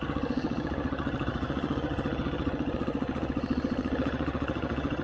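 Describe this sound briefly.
KTM 350 EXC-F single-cylinder four-stroke dirt bike engine idling steadily.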